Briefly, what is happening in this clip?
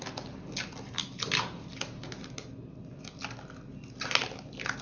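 Plastic cling film being pulled off its roll, stretched and crinkled.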